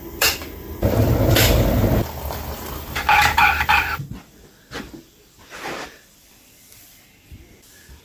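Kitchen sounds: an electric kettle's switch clicks, followed by about a second of rushing noise. Then a metal teaspoon stirs a ceramic mug of tea, clinking against its sides several times, and the clinks ring.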